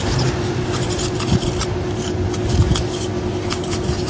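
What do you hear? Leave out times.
Kitchen knife scraping a thin bamboo strip, shaving it down into a rod tip in a long run of short scraping strokes. There are a few brief low knocks now and then, over a steady hum.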